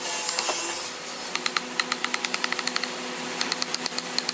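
Chisel cutting and clearing chips in a mortise cut into a hardwood beam: a scraping rush in the first second, then runs of quick, light clicking strokes, about eight to ten a second, over a steady hum.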